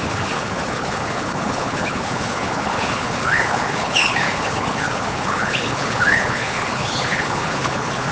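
Outdoor ambience by a lake: a steady rushing noise with several short, rising bird calls over it, the loudest about four and six seconds in.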